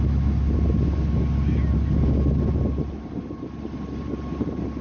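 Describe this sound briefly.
A car ferry's engine running with a steady low hum as it crosses the river.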